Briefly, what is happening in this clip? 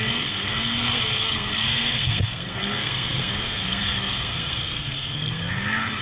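Polaris PRO RMK 800 two-stroke snowmobile engine, revved up and eased off over and over as the sled ploughs through deep powder snow.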